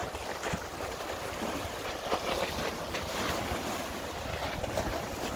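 Choppy bay water splashing and lapping in strong wind, with wind buffeting the microphone.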